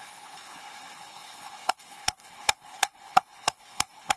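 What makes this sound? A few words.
hammer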